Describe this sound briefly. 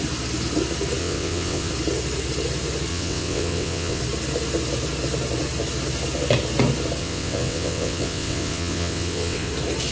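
Water running steadily, an even rushing noise that does not change.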